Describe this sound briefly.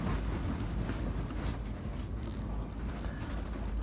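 Rubber fuel hose rubbing and scraping as it is pushed and twisted onto the barbed fitting of a fuel-water separator.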